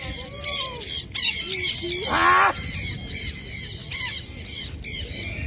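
A flock of conures flying overhead, screeching continuously with rapid, overlapping, high-pitched calls.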